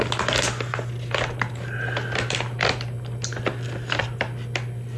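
Plastic snack bag being handled and crinkled: a rapid, irregular run of sharp crackles and clicks that thins out near the end, over a steady low hum.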